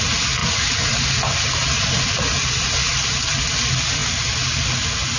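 Oil sizzling steadily in a nonstick frying pan as chunks of Korean round squash are stir-fried with garlic, with a few light ticks of a spatula against the pan in the first half.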